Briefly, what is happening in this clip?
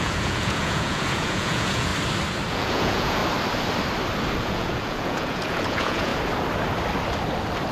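Sea surf washing and swirling over shoreline rocks, heard close at water level as a steady rush of white water.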